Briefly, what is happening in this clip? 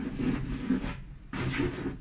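Chalk writing on a blackboard: a quick run of short, scratchy strokes and taps as cursive letters are written.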